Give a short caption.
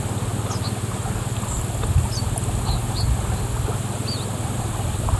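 Outdoor ambience: scattered short, high chirps and ticks with no regular rhythm over a steady low hum, with a few soft thumps.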